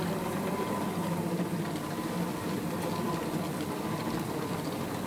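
Airport moving walkway running: a steady mechanical hum with a faint, thin high whine.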